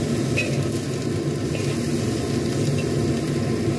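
A tofu, oyster-mushroom and greens stir-fry sizzling in a hot wok with a splash of water just added, over a steady low rumble. A few light scrapes of the spatula against the wok.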